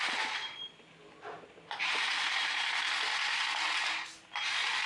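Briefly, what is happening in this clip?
Small electric drive motor and plastic gearbox of a single-channel radio-controlled toy bulldozer whirring and rattling as it drives across a wooden floor.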